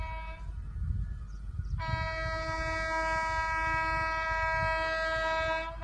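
Electric locomotive's air horn sounding on an approaching train: a short blast ending about half a second in, then a long steady blast from about one and a half seconds in. It breaks off briefly and gives a last short blast near the end, over the low rumble of the running train.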